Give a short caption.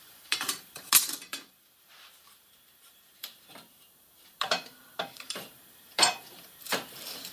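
Irregular metallic clinks and clanks as the steel wheels, brake hangers and linkage of a miniature steam locomotive are handled and lifted out of its frame. The sharp knocks come in clusters.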